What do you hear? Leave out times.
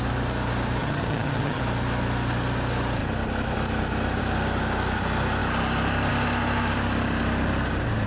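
Arctic Cat ATV engine running steadily while it tows a trailer loaded with maple logs. Its note changes a few times along the way.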